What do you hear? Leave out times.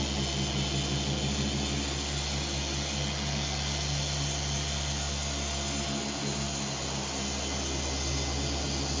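Rupes dual-action polisher running steadily with a foam pad on car paint, a constant motor whine over a low hum.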